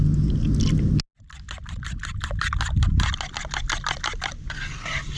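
Milk pouring from a carton into beaten eggs in a wooden bowl, cut off suddenly just under a second in. Then a wooden spatula beating the egg-and-milk mixture in the wooden bowl in quick wet strokes, several a second.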